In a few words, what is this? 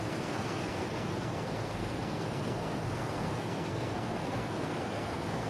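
rushing noise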